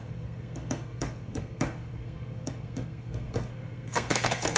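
Tarot cards being handled and shuffled: scattered soft card clicks, about two or three a second, then a quick dense flutter of cards about three and a half seconds in.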